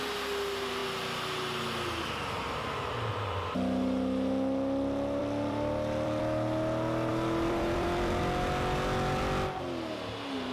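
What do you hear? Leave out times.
Supercharged 6.2-litre LT1 V8 of a 2017 Camaro SS running on a chassis dyno.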